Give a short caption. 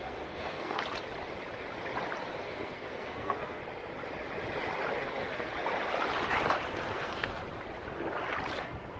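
Surf washing in over a shallow reef flat.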